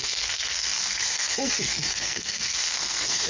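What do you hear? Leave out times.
Chopped aromatics sizzling steadily in hot oil in a stainless steel bowl over a wood fire, stirred with a long wooden stick.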